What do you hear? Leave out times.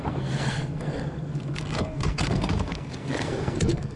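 A bass boat's outboard motor powers up and runs at speed.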